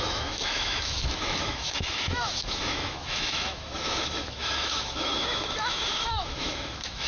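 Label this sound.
airsoft gun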